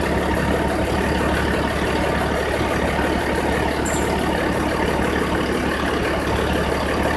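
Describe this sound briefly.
Truck engine idling steadily.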